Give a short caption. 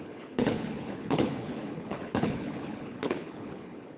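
Fireworks display.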